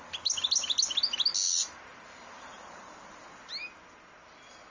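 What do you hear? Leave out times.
Male European goldfinch singing.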